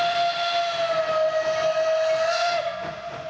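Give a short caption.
An electric locomotive and its freight train rolling past.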